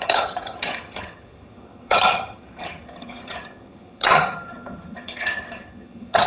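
Ice cubes dropped by hand into tall drinking glasses, clinking against the glass. About seven sharp clinks come at uneven intervals, each ringing briefly.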